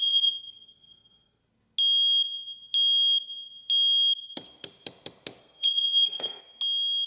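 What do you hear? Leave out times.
First Alert smoke detector's piezo horn sounding its alarm in the three-beep evacuation pattern.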